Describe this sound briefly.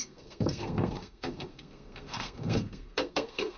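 Irregular knocks, clinks and clattering of objects being handled and moved about in a small room, with a voice at times.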